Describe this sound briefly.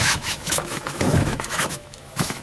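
Irregular knocks, rattles and scrapes as a car seat back is handled on its mounting hooks.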